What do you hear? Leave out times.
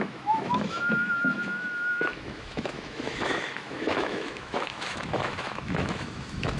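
Footsteps at a steady walking pace on a dirt and rock trail strewn with dry leaves.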